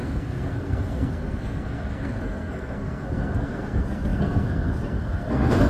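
Semboku Rapid Railway 9300 series electric train running between stations, heard from the front car: a steady rumble of wheels on rail. There is a brief louder rush of noise near the end.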